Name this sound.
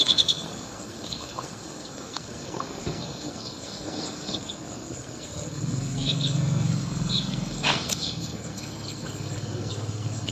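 insect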